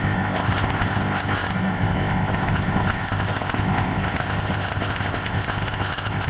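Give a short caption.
BMW F800GS parallel-twin engine running steadily as the motorcycle rides over a gravel track, with a steady rush of wind and tyre noise over it.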